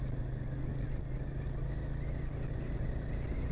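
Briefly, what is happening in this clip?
Motorcycle engine running steadily at road speed.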